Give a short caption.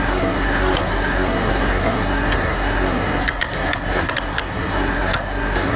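John Deere 1110D forwarder's diesel engine running as the machine drives on its bogie-tracked wheels.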